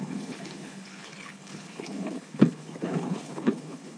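Small hooked bass splashing at the surface beside a kayak as it is landed, with a few sharp knocks of gear handling, the loudest about two and a half seconds in.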